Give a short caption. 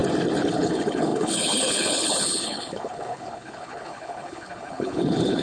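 Scuba diver breathing through a demand regulator underwater.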